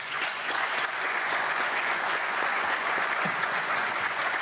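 An audience of a seated hall applauding, breaking out all at once and holding a steady, dense clapping.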